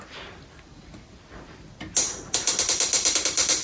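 Ratcheting clicks from a glue-pull dent lifter being worked to draw a glue tab on a dented motorcycle fuel tank. A single click comes about two seconds in, then a quick even run of clicks, about ten a second, for just over a second.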